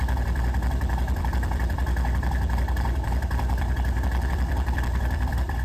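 2006 Mustang GT's three-valve 4.6-litre V8, with a Whipple supercharger and Detroit rocker camshafts, idling steadily, heard close up at the exhaust tip.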